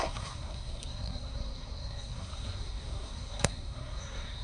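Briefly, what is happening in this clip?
Steady high-pitched drone of insects over a constant low rumble.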